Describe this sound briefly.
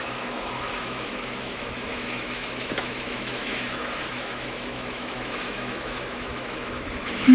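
Chicken, onions and garlic sizzling steadily in oil in an iron kadhai over a burner, with a faint low hum underneath.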